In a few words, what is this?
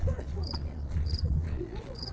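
cricket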